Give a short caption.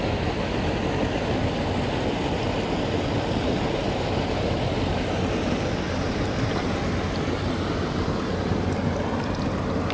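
Steady rushing noise of wind buffeting the microphone, heaviest in the low end, with no distinct splashes or knocks.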